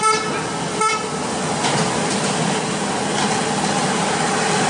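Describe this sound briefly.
Horn of a miniature electric railcar giving one pitched toot.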